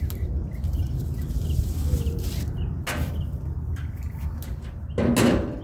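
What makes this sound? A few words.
birds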